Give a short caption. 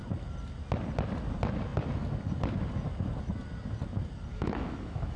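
Aerial firework shells bursting, a quick irregular series of bangs over a low rumble.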